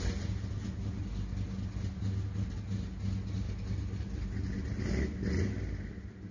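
The 1964 Chevrolet Impala SS's beefed-up 350 small-block V8 running with a deep rumble, swelling briefly about five seconds in.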